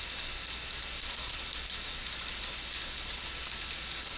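Computer keyboard typing: a steady run of quick, faint keystrokes.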